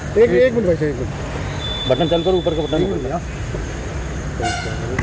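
A vehicle horn gives a short toot near the end, followed at once by a sharp knock, amid voices and street noise.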